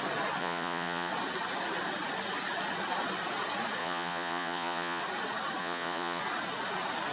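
Water jets of a fountain spraying and splashing, a steady rushing hiss of water.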